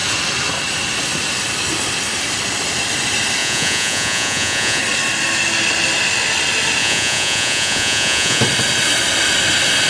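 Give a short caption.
Furka HG 3/4 rack-and-adhesion steam locomotives letting off steam with a steady hiss.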